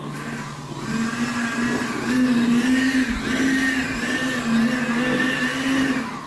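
A motor running with a steady, slightly wavering hum that comes in about half a second in.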